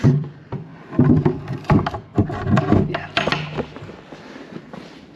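Heavy metal floor hatch being lowered back into its frame: a run of knocks and clanks from about half a second to three and a half seconds in, with a short laugh among them.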